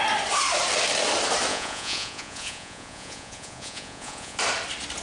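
Rubber toothed timing belt being worked off a cam sprocket by a gloved hand: rustling and scraping for the first couple of seconds, then quieter handling, with a single sharp click a little over four and a half seconds in.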